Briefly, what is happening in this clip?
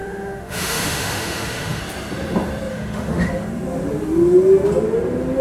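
Tokyu 8500 series electric train pulling away, heard from inside the car.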